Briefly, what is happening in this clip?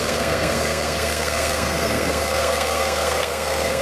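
New Holland tractor's diesel engine running steadily under load as it pulls a maize planter, with a steady whine sitting over the engine hum.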